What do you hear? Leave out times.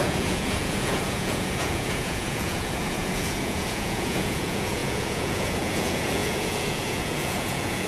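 Wagons of a long intermodal freight train, pocket and container wagons, rolling past close by: a steady, loud rumble of steel wheels on the rails.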